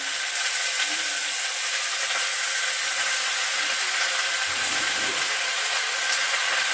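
Chopped vegetables and garlic sizzling in hot mustard oil in a metal karahi on a gas burner: a steady, even hiss.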